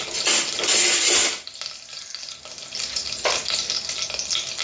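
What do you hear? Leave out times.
Whole spices (peppercorns, cloves, cardamom and a cinnamon stick) sizzling and crackling in hot oil in a stainless steel pot.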